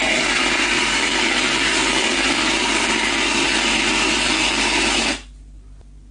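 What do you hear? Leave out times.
Aerosol can of whipped cream spraying.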